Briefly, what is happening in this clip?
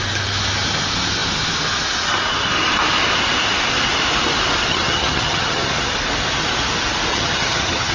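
Handheld hair dryer blowing steadily.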